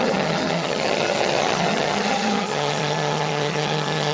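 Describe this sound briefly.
Lifted diesel pickup doing a burnout.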